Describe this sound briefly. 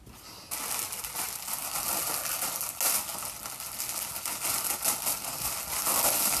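Plastic packaging crinkling and rustling as a rash guard is worked out of its bag.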